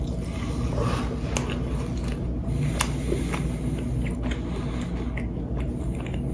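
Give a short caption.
A person chewing a big mouthful of food: faint, scattered wet mouth clicks over a low steady room hum.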